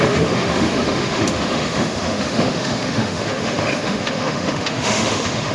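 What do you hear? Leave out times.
Geared Shay steam locomotives moving slowly along the track, with steam hissing and the wheels running over the rails, and a few sharp clanks along the way.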